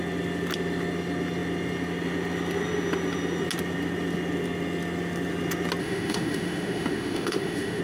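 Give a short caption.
Scattered small clicks and taps of plastic parts as the grey housing pieces of a pool cleaner's swivel cable unit are handled and fitted together on a workbench.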